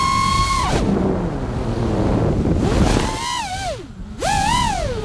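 FPV quadcopter's brushless motors whining high and steady, then falling away for about two seconds under a rush of wind as the throttle drops. The whine then swoops down and back up twice as the throttle is punched, with wind buffeting the onboard camera microphone throughout.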